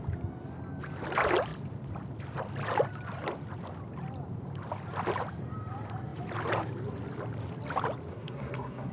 Matoska Park - Waves hitting the boat ramp
The microphone was place a few feet from the water line as waves lapped against the boat ramp.
Minnesota, United States, 14 May 2022, 20:15